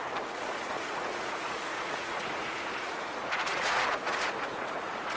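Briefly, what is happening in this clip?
Racing go-kart running at speed, with steady engine and wind noise.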